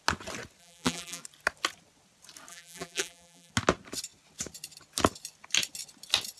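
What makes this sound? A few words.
slime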